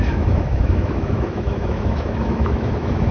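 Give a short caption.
Wind buffeting the microphone in a steady low rumble, with cars and a pickup truck driving over the grade crossing.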